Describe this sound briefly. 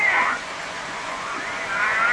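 Two faint, pitched underwater animal calls as heard through submarine sonar.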